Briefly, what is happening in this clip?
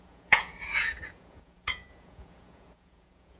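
Frying sizzle from the pan cuts off abruptly.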